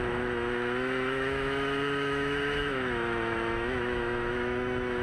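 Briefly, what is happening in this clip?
Yamaha Blaster two-stroke single engine in a shifter kart running at high revs.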